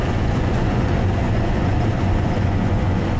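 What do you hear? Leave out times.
Bus engine and road noise heard from inside the cabin while driving, a steady low drone.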